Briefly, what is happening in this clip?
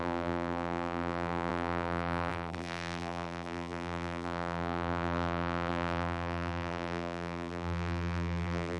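Airbus A380-841's four Rolls-Royce Trent 970 jet engines running at taxi power, a loud steady jet noise with a faint whine.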